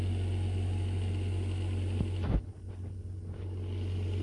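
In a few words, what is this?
hum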